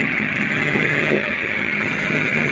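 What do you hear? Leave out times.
Tohatsu M12A 12 hp two-stroke outboard motor starting on a test run: a few short clatters.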